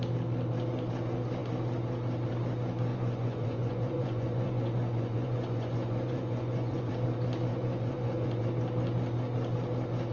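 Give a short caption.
Domestic sewing machine stitching steadily at an even speed during free-motion quilting: a motor hum with a fast, regular needle tick, the fabric guided by hand rather than pulled by the machine.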